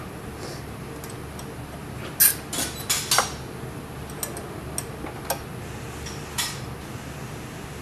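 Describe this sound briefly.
Metal hand tools clinking and clicking against the Volvo D13 engine's turbocharger mounting as a wrench works its bolts: scattered sharp clinks.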